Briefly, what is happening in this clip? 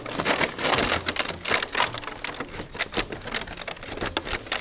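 Cardboard tearing and paper and plastic wrapping crinkling close up as a punch-out circle on a cardboard prize board is torn open and a wrapped prize is pulled out. The crackling rustle is dense and continuous.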